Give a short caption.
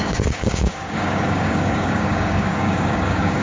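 Electric arc welding (stick welding) on a steel plate: a steady crackling hiss from the arc.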